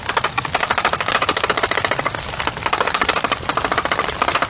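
Hand gouge carving out the hollow of a wooden bowl, the steel chattering across the wood in rapid clicks, about ten a second, in runs of a second or so with short breaks between.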